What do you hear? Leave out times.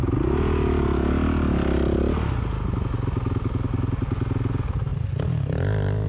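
Enduro dirt bike engines running at low speed on a rocky climb.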